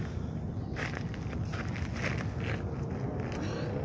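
Footsteps crunching on a dry dirt trail, irregular steps about every half second, over a steady low rumble.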